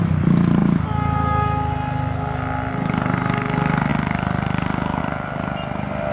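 Horn of an EMD GT46PAC (WDP-4) diesel locomotive sounding in the distance over the rumble of its train moving away, growing a little fainter near the end.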